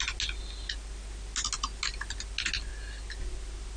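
Computer keyboard typing: faint keystrokes in irregular clusters with short pauses between them.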